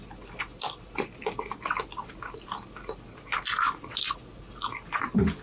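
A person chewing a mouthful of chow mein noodles: scattered wet smacks and small clicks of the mouth, with a few louder smacks a little past halfway through.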